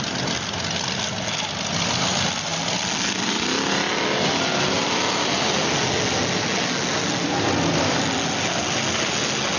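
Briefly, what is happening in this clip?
Several full-size demolition derby cars running and revving hard at once, engines rising and falling in pitch as they push and ram each other, with occasional knocks of car bodies colliding.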